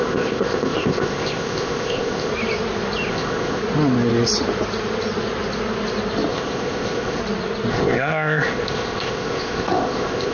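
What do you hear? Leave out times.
Honeybees buzzing steadily around an opened hive.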